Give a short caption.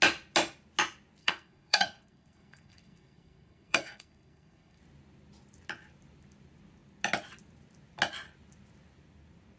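Metal spoon clinking against a ceramic plate while curry, egg and rice are mixed.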